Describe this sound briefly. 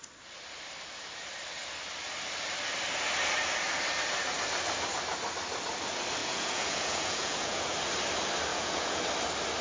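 Freight train of rail tank wagons passing close by: the steady noise of the wheels running on the rails.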